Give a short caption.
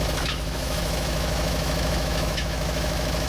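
John Deere loader backhoe engine running steadily, with a few sharp knocks from the work.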